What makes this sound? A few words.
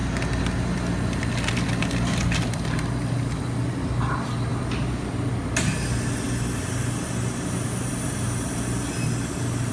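machine hum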